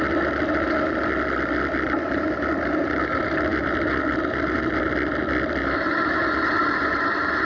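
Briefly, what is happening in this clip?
Steady road noise while cycling beside a busy road.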